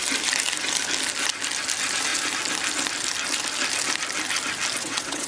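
Braised snails sautéing in hot melted butter in a pan, a steady sizzle.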